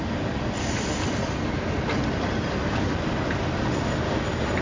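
English Electric Class 37 diesel-electric locomotive running slowly past at close range, its V12 diesel engine giving a loud, steady rumble. A short hiss comes about a second in and again near the end.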